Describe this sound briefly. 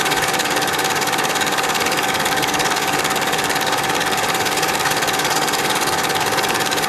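A steady mechanical whir with a constant pitched hum, holding the same level without a break.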